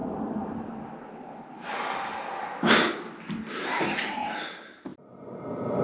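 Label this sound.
breathing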